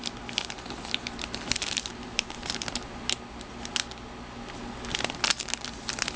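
Clear plastic bags crinkling as the model-kit sprues inside them are handled and turned, with irregular sharp crackles throughout.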